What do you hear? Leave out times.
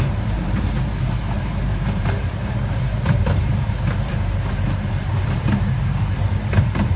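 Miniature railway passenger carriages on 12-inch gauge track rolling along at a steady pace: a continuous low rumble of wheels on rails with scattered sharp clicks and knocks over the rail joints.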